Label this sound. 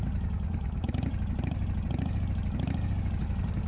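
motorcycle engine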